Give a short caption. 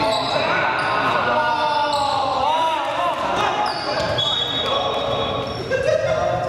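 A basketball dribbled and bouncing on a hardwood gym floor during a game, with voices calling out across the court, all echoing in a large sports hall.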